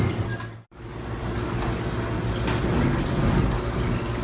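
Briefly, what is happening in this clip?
Steady low hum with trickling, dripping water, like aquarium filters running, with a few faint clicks.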